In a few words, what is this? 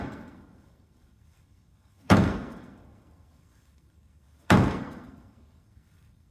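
ball impact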